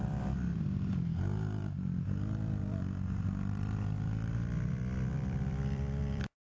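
Small minibike engine running close by, its pitch rising and falling as it is revved and eased off. The sound cuts off abruptly about six and a half seconds in.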